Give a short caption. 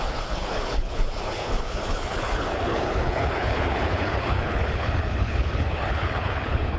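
Jet airliner engines at close range, a continuous loud engine noise with a faint steady whine.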